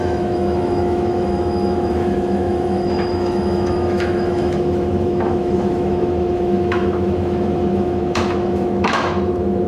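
A steady hum, one low tone with a higher one above it, under a few light wooden clicks and knocks as a walnut tray panel and frame pieces are fitted together on a workbench. The two loudest knocks come close together near the end.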